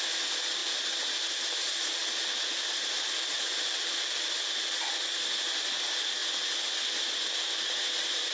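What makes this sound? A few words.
hiss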